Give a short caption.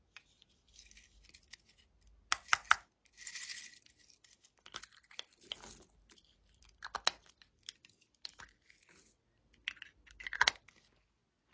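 Hands handling small silicone coin purses and toys over a glass dish of slime: a string of rustles, scrapes and sharp clicks.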